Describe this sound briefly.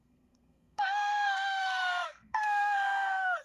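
Two long, high screams.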